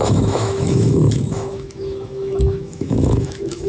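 French Bulldog making low grunts and snuffling breaths while its lips and jowls are handled. The loudest bursts come in the first second and again after about three seconds.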